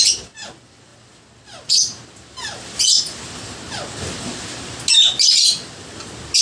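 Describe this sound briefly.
Peach-faced lovebirds chirping in short bursts of shrill, rapid chirps with pauses between.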